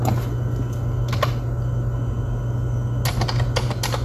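Scattered light clicks, like keystrokes or taps on a device, a few near the start, one about one and a half seconds in, and a quick run of them near the end, over a steady low hum.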